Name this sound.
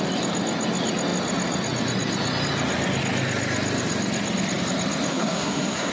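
motorcycle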